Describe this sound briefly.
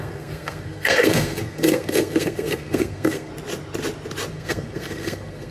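Kitchen handling sounds: dishes, utensils and containers being picked up and set down, making scattered clicks and knocks.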